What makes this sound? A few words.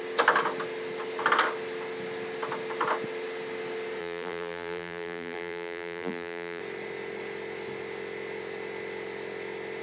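nailing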